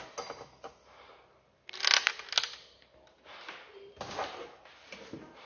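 Handling noise from power cords and the recording phone on a desk: a few short rustles and knocks, the loudest cluster about one and a half seconds in.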